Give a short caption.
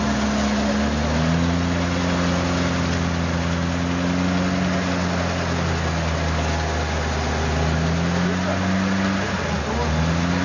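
Off-road 4x4's engine running under load while working through deep mud.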